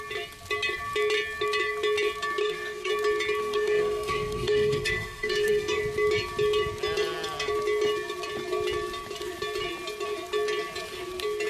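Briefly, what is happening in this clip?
Livestock bells on a moving flock of goats and sheep, clanking and ringing continuously.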